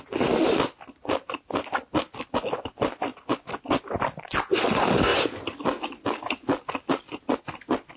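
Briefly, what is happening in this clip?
Close-miked wet chewing of creamy Carbo Buldak fried noodles, full of small sticky mouth clicks.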